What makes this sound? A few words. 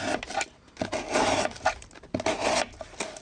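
knife cutting cardboard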